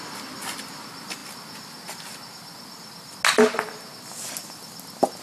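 Roque mallet striking a hard rubber roque ball: one sharp crack with a brief ring about three and a half seconds in, then a fainter click near the end.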